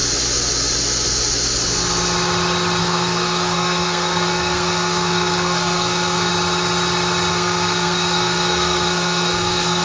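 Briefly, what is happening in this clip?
TIG welder running an arc along the seam of a steel rifle receiver.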